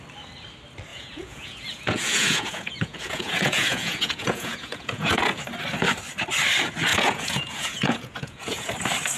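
Cardboard box being opened and a pump lifted out of it: irregular rustling, scraping and light knocks of cardboard and packing, starting about two seconds in.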